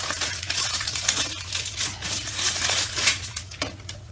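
Thin clear plastic bag crinkling and rustling in the hands as an eyepiece is unwrapped from it, the crackling dying away near the end.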